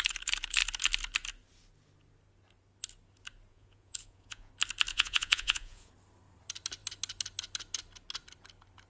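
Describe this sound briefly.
Typing sound test on a Drevo Excalibur 75% aluminium-case mechanical keyboard with clicky Cherry MX Blue switches: a dense, fast run of sharp keystroke clicks.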